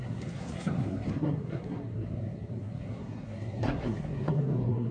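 Underground tour boat travelling through a flooded rock tunnel: a steady low drone echoing off the rock walls, with a few sharp knocks.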